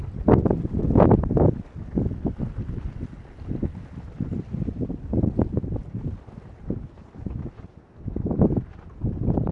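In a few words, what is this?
wind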